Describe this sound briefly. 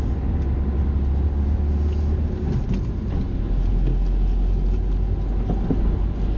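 Inside a moving car's cabin: the steady low rumble of engine and road noise as the car drives along, with scattered faint ticks throughout.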